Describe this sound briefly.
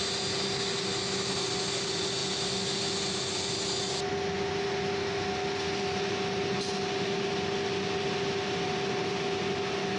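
Woodworking ATC CNC router running, with a steady pitched spindle whine over constant machine and extraction noise.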